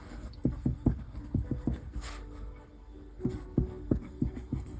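Red pencil writing on a sheet of paper: a faint run of short, irregular scratching strokes.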